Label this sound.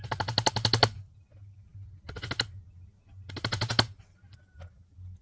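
clicking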